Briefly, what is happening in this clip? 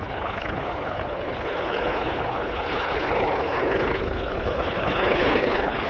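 AgustaWestland AW189 coastguard search-and-rescue helicopter running at climb power as it lifts off and flies away.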